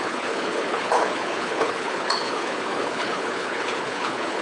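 A few small metal clicks as a chrome air cleaner lid is seated and its centre wing nut turned down, one of them with a brief high ring, over a faint steady hiss.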